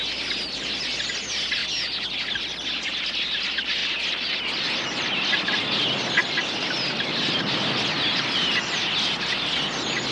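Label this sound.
bird flock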